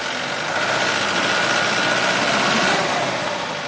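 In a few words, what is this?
vehicle engine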